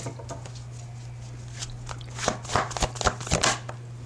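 A tarot deck being shuffled by hand: a quick run of crisp card snaps and slaps in the second half, over a steady low hum.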